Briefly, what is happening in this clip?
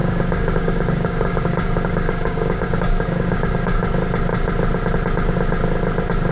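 Lambretta scooter with a Casa Performance SSR265 two-stroke engine ticking over at low revs while stopped in traffic.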